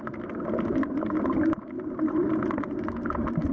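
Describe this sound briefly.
Underwater recording of a scuba diver's exhaled air bubbling out of the regulator.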